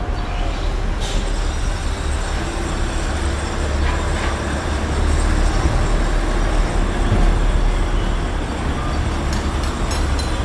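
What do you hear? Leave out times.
Steady low rumble of a large vehicle or engine.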